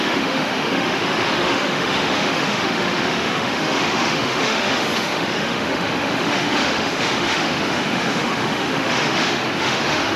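Freight train of covered bogie hopper wagons rolling past at steady speed: a continuous rumble of wheels on rail, with sharp clicks over rail joints that come more often in the second half.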